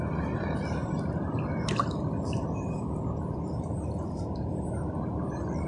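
Sea water lapping and dripping around a sit-on-top kayak, with scattered small drips and one sharper splash about one and a half seconds in, over a steady low rush.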